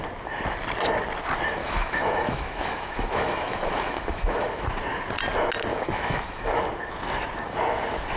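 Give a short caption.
Footsteps through dry leaf litter and branches brushing against clothing as someone pushes through dense scrub.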